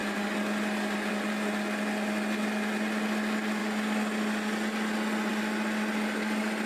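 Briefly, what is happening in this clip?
750-watt mixer grinder running continuously, its blade grinding ginger and garlic with a little water into paste.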